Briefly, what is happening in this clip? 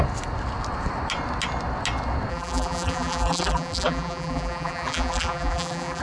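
Scattered sharp metallic clicks and ticks from a hand crimping tool being worked onto a terminal on 12-gauge wire.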